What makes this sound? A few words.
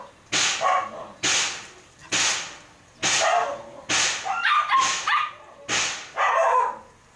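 dog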